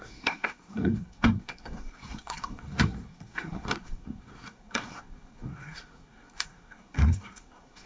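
Irregular light knocks, taps and clicks, a few a second and uneven in strength, as of things being handled and set down.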